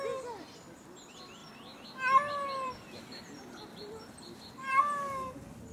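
A cat meowing: two drawn-out meows about three seconds apart, each sliding down in pitch at the end, with the tail of another meow at the very start.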